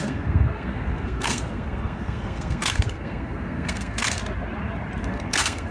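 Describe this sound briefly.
Sharp clacks from honor guards' rifle drill.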